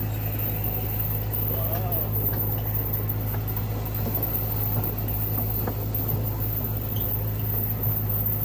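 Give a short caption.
Steady low engine hum of the vehicle towing a barrel train, with the rumble of the barrel cars rolling over a dirt path.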